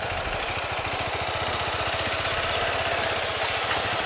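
Bajaj Avenger 220's single-cylinder engine idling with a steady, even beat.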